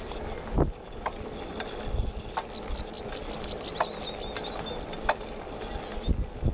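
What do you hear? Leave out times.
Bicycle riding along a paved path: a steady rolling noise with a low rumble, scattered light clicks and rattles, and a few heavier thumps.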